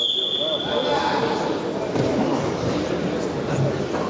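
A referee's whistle: one long, steady, high blast that stops about a second in, over voices in the hall.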